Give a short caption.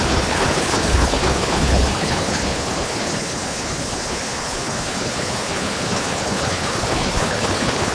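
A river waterfall rushing steadily over rocks.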